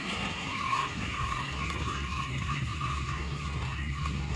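A low, steady engine hum comes in about one and a half seconds in, under a thin wavering whine that runs throughout.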